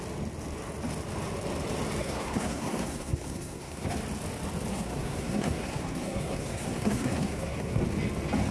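KT-600X horizontal flow-wrap packaging machine running, wrapping parts in clear film: a steady mechanical clatter with occasional sharp clicks.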